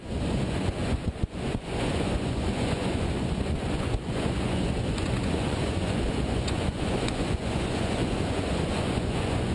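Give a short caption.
Wind rushing over the microphone of a camera on a moving motorcycle, mixed with engine and tyre noise on the road, easing for a moment a few times.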